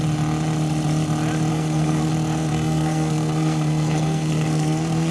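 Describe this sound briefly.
Moki four-stroke radial engine of a large-scale RC AT-6 Texan model running.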